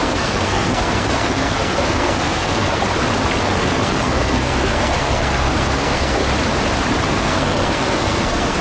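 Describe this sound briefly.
Fast-flowing stream running over rocks in shallow rapids, making a steady, even rush of water.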